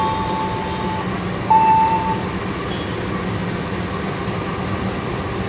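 Diesel locomotive idling with a steady low engine rumble while its train stands in the station. A held two-note tone fades out about half a second in, and a brief single tone sounds about one and a half seconds in.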